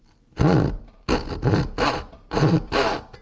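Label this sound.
hand saw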